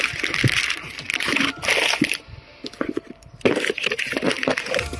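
A hand rummaging among plastic-wrapped energy bars and cardboard boxes in a shipping carton: crinkling wrappers and cardboard rustling and scraping. It comes in two spells, with a pause about two and a half seconds in.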